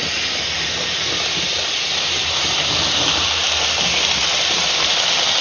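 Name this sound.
model train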